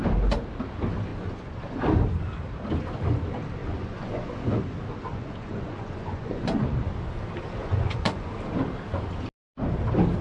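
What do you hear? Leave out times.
Motorboat engine running steadily under way.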